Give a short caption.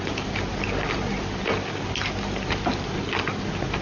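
Close-miked eating of crispy fried chicken and French fries: biting and chewing with irregular sharp crunches and crackles.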